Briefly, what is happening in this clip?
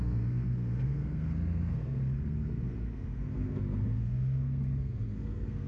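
Off-road 4x4's engine revving up and down over and over as it crawls over rock, its pitch rising and falling with each push of the throttle.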